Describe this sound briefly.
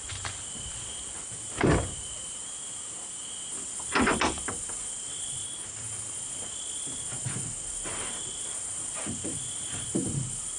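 Crickets chirping: a steady high trill over a pulsing lower chirp. Scattered short knocks and creaks sound over it.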